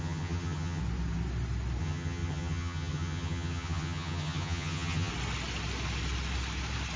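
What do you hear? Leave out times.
Steady outdoor background noise: a low rumble under a steady hiss.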